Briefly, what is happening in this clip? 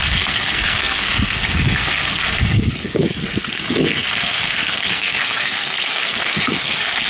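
Whole tilapia deep-frying in hot oil in a steel cowboy wok.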